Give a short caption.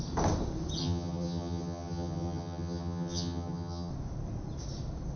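Outdoor garden ambience.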